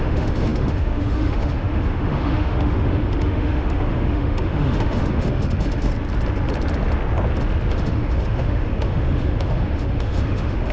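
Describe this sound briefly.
Steady wind rumble on the microphone of a moving electric bicycle, loud and heaviest in the low end, with a faint steady tone underneath.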